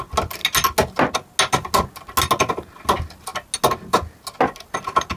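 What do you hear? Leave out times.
Steel spanner clinking and clicking against an anodised AN hose fitting on a braided oil line held in a bench vise, in short, repeated tightening strokes.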